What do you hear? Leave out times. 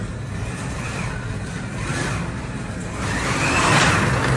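Carrera 1:32 Evolution Pontiac Firebird Trans Am slot car, inline electric motor, running laps on a plastic slot track: a steady motor whirr with the rumble of the car in the slot.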